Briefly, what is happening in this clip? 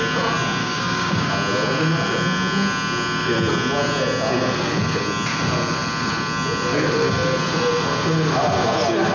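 Electric hair clipper running steadily with a high motor whine as it cuts along the beard line.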